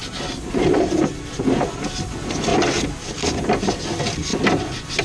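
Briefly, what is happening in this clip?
Rear wiring loom of an MG Midget being fed and pulled through the car's bodywork by hand: irregular scraping and rustling of cable and connectors against sheet-metal panels.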